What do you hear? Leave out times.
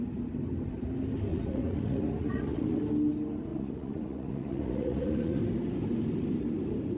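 NMBS passenger coaches rolling slowly past close by: a steady wheel-on-rail rumble with intermittent wavering squealing tones.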